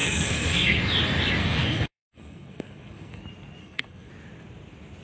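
Outdoor morning ambience: wind rushing through trees, with birds and insects chirping. About one and a half seconds in it cuts off abruptly to a faint background of insects chirping, with a single sharp click about three and a half seconds in.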